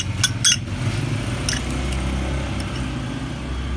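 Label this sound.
pliers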